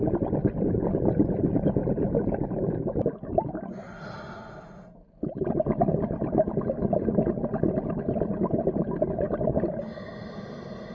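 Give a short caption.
Scuba diver breathing through a regulator underwater.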